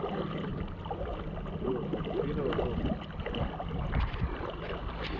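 Shallow seawater sloshing and splashing around legs as people wade through it, with small irregular splashes over a steady low rumble of wind on the microphone.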